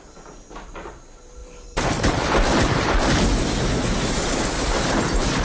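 A long burst of rapid, continuous gunfire, starting suddenly about one and a half seconds in and lasting about four seconds.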